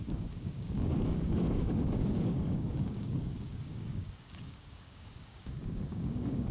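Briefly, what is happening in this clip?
Loud low rolling rumble of jet aircraft overhead.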